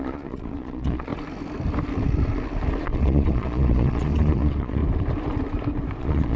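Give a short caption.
Mountain bike rolling fast over dirt singletrack.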